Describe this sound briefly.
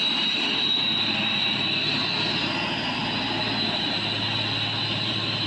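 Heavily loaded Mitsubishi Fuso Fighter dump truck's diesel engine labouring as it climbs a steep hairpin, a steady heavy drone. A constant high thin tone runs over it.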